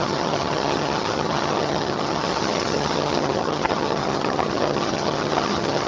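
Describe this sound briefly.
Pilot boat underway at speed, heard from on board.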